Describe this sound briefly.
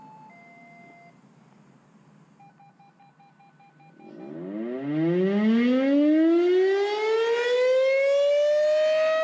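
Two-tone radio activation tones beep briefly.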